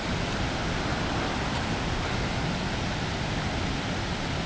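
Niagara's Horseshoe Falls: falling water rushing steadily, an even, unbroken noise.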